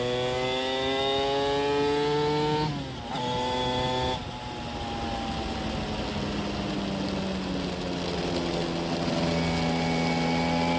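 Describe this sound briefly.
Vespa two-stroke engine with a Quattrini M1L 60 cylinder kit, heard on board while riding.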